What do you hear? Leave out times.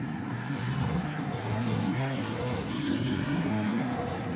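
Several front-wheel-drive demolition derby cars' engines revving up and down at once, overlapping swells of rising and falling pitch as the cars drive and manoeuvre in the arena.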